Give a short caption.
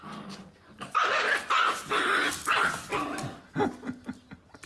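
Puppies and an adult dog at play, barking.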